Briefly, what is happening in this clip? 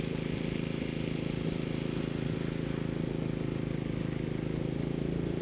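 5-horsepower Tecumseh Snow King single-cylinder engine of a 1970s Ariens Sno-Thro snow blower running steadily at working speed while clearing snow.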